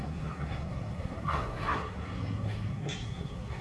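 A person doing fast mountain climbers: scattered taps of feet on the floor, with two short bursts of hard breathing near the middle.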